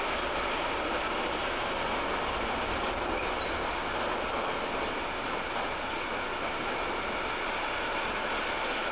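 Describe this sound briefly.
Freight train of tank wagons and covered wagons rolling past, its wheels making a steady rumble on the track.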